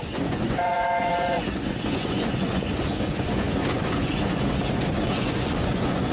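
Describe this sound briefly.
Steam train running, with a whistle sounding several notes at once.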